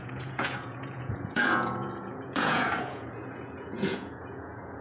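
A stainless steel plate set down as a lid on a metal kadai: four metal clanks, the two in the middle loudest and ringing briefly.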